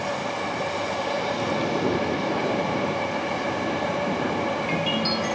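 JR East E231 and E233 series electric commuter trains running toward the camera on curved track: a steady rumble of wheels on rail with several held tones over it. Near the end a short run of high tones steps upward.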